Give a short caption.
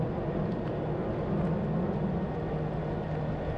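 Jet kayak's motor running steadily under way, holding an even pitch.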